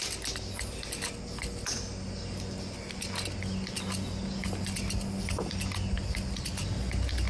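Irregular sharp clicks from a hand crimping tool being pumped, pressing a stainless steel cable tensioner onto the wire rope. A faint low hum runs underneath.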